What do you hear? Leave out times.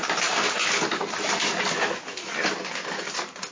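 Small plastic dolls being handled and set down on a tabletop: a run of light knocks and clicks.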